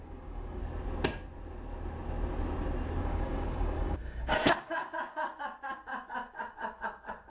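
A man laughing in a quick, even run of about five ha's a second, beginning just after a sharp click about halfway through and lasting nearly three seconds. Before it there is only a faint low hum.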